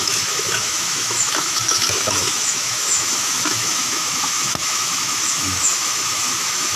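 Metal ladle stirring goat-meat curry in a clay pot, clicking and scraping against the pot, over a steady hiss. One sharper knock about halfway through.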